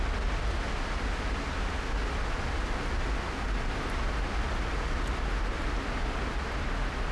Grünstraßenbrücke, Mitte, Berlin, Germany - rain stops
river Spree, small corner with steps, two under one umbrella
Sonopoetic paths Berlin